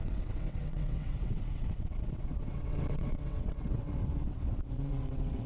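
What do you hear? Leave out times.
1967 Datsun 2000 roadster's 2.0-litre four-cylinder engine running hard from inside the open cockpit.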